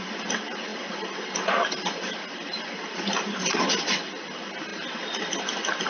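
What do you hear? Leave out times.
Computer mouse clicks while editing in PowerPoint.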